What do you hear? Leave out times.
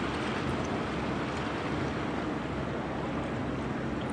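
Steady wash of sea water against jetty rocks, with wind noise and a faint low hum.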